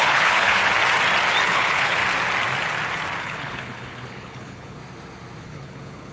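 Applause fading out slowly over the first few seconds, then dying down to a low hiss.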